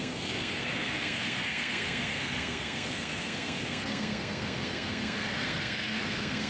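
Steady outdoor background noise: an even hiss with a faint low hum beneath it.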